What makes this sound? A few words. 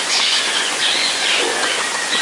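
birds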